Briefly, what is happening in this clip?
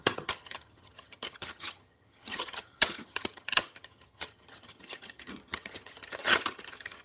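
Scissors snipping at packaging and the packaging being crinkled and torn open by hand.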